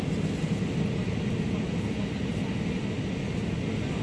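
Steady low cabin roar of an Airbus A320 on its landing approach: engine and airflow noise heard inside the cabin, with a faint steady hum running through it.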